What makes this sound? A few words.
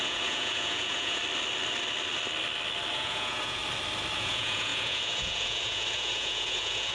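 drive shaft bearing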